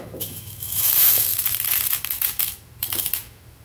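Dried whole green moong beans rustling and rattling as a hand scoops them in a glass bowl and scatters them: a dense run of small clicks for about two seconds, then a shorter burst about three seconds in.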